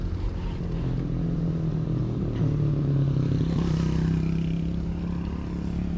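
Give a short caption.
A motor vehicle engine runs steadily close by.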